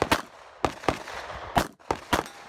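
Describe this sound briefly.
Semi-automatic pistol fired in quick pairs and short strings.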